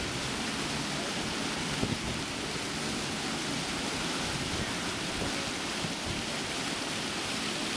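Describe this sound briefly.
Steady rushing of water from an artificial wave-riding machine, a fast sheet of water pouring up a sloped blue surface and breaking into spray.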